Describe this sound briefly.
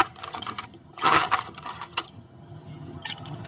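Ice cubes clattering and clinking as they are worked out of a freezer ice tray and scooped with a metal spoon into a mug.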